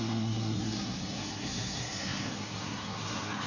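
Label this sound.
engine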